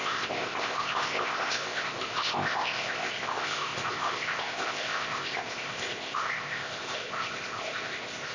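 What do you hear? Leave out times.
Chicken pieces frying in a pot of oil: a steady sizzling hiss, with a few sharp clicks of metal tongs against the pot as the pieces are turned.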